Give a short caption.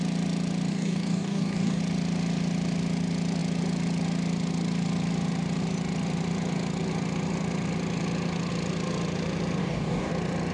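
An engine running at a steady speed, a constant low drone.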